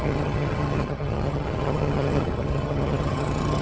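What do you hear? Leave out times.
Wind rushing over the microphone and road noise from a Yamaha XMAX 300 maxi-scooter riding along a street.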